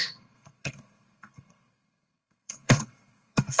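Computer keyboard keystrokes: a few separate taps spread out, with pauses between them.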